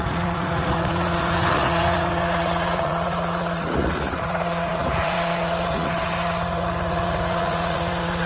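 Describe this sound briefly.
Homebuilt single-seat helicopter's engine and rotor running steadily as it hovers and flies low.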